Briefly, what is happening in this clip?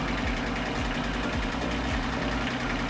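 VST 22 HP mini tractor's Mitsubishi K3 three-cylinder diesel engine idling steadily.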